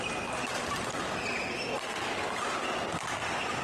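Badminton rally: sharp racket hits on the shuttlecock about a second apart, over the steady murmur of an indoor sports hall.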